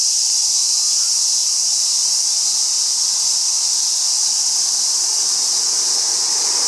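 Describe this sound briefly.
A Tokyo Metro 6000 series electric train running past on the rails below.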